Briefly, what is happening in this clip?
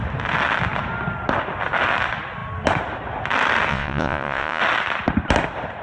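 A fireworks display.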